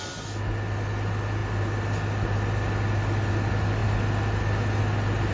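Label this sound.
fire engine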